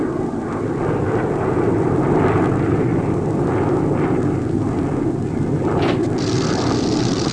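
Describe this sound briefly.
Piston-engined propeller aircraft running steadily.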